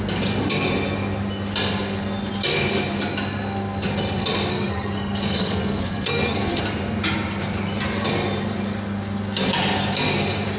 Fribourg, Switzerland - Sculpture Jean Tinguely
Kinetic Sculpture by Jean Tinguely in Espace Jean Tinguely in Fribourg.
Sony MS mic + DAT